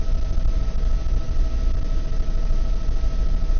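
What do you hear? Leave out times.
Helicopter engine and rotor noise heard inside the cabin in flight: a loud, steady low rumble with a constant whine on top.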